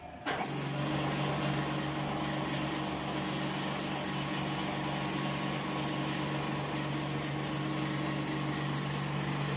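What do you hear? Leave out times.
Three-roll pipe bending roller, driven by a small electric motor through a worm gearbox, running steadily as its rolls curl a steel tube into a ring.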